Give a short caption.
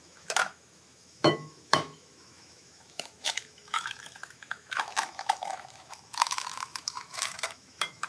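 Eggs cracked one after another over a glass bowl.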